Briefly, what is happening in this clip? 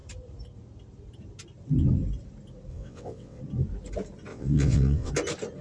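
A car driving slowly, heard from inside the cabin: a quiet low running sound with several dull low rumbles and thumps over the road, and scattered small clicks and rattles.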